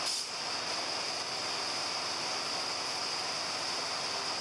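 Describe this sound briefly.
Compressed air hissing loudly and steadily while a truck tire is inflated on its rim, with air rushing past the unseated bead.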